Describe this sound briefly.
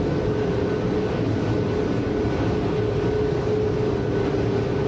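Automatic printer slotter casemaker production line running: a loud, steady mechanical din with a constant hum, as the board-handling conveyors and stacker run.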